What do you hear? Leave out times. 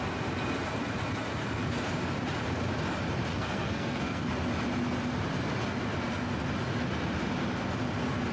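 Long container freight train's flat wagons rolling past on the rails, a steady, unbroken noise of wheels on track.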